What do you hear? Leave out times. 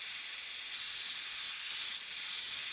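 Oxy-fuel torch flame hissing steadily and faintly as it heats a steel knife guard for bending.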